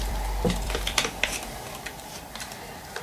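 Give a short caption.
Small kit parts being picked out of a clear plastic parts bag by hand: a string of light, irregular clicks and rustles.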